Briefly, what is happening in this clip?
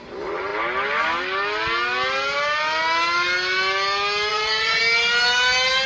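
Sentry 40V2T electromechanical outdoor warning siren starting up.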